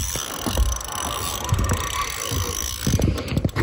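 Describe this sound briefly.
Fishing reel being wound and rod handled while a hooked carp is played, with a clicking, mechanical texture.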